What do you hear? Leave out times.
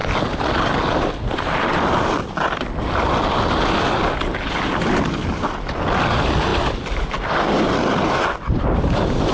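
Wind rushing over an action camera's microphone while skiing downhill, with the skis scraping the snow.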